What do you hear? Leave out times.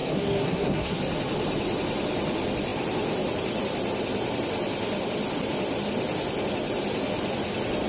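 Industrial maxi-roll (jumbo tissue roll) rewinding machine running at speed, a loud steady mechanical rush of rollers and motors.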